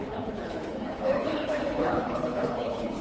Westminster Abbey Cloisters - 2017-06-22 Westminster Abbey Cloisters 2
This was recorded in the corridor leading to The College Garden. A liitle more noise due to it being an enclosed stone corridor. Zoom H2n.